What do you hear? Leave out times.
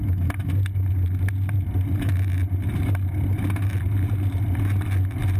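Steady, loud low rumble of wind and road vibration picked up by a GoPro Hero 2 in its case on a moving bicycle's seat post.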